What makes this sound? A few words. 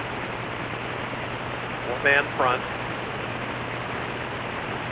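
crowd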